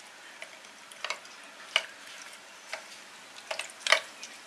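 A hand mixing marinated fish pieces in a metal bowl, making irregular sharp clicks, about eight in all, the loudest near the end.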